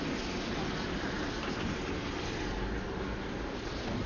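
Steady low rumble and hiss of a large truck fire burning, heard through wind buffeting on a phone microphone.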